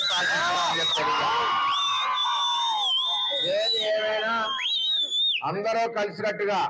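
Loud, shrill whistling in three long whistles from a rally crowd, over crowd shouting and cheering. The whistles are followed by a short burst of voices, and the sound cuts off suddenly near the end.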